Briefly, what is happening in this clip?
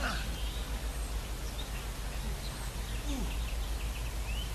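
Open-air ambience.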